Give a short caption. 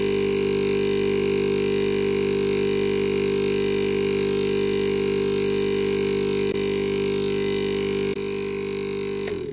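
Hermetic refrigerator compressor, single-piston, with its shell cut open, running on direct mains power: a loud, steady, noisy hum as the piston keeps compressing and pumping out air.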